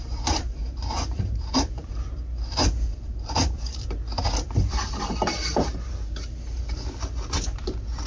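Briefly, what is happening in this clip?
Hand carving gouge cutting along a pine 2x4 board in repeated scraping strokes, with many irregular sharp clicks as wood chips break off and land.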